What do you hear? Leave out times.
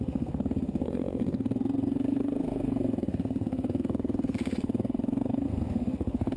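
Dirt bike engine running while the bike is ridden over a rough trail.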